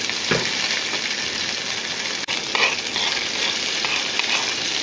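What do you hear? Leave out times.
Lemongrass, ginger and shallots sizzling in hot oil in a wok, stirred with a wooden spatula that scrapes and knocks against the pan.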